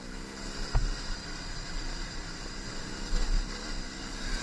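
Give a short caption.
Beta RR 300 two-stroke enduro motorcycle riding over rough terrain, its engine revving up and falling back again and again.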